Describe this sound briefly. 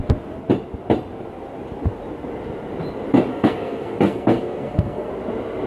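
R46 subway cars rolling past along the platform.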